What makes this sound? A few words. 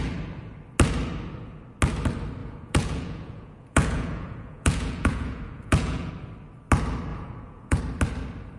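basketball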